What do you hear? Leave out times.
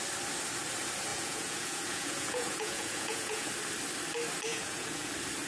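Hot jaggery syrup poured through a small steel strainer onto grated coconut in a hot steel pan.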